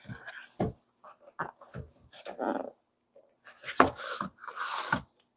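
Cardboard packaging being opened by hand: a boxed flashlight's outer sleeve pulled off and the inner box slid out, in a run of short scrapes, rubs and light knocks of cardboard against the table.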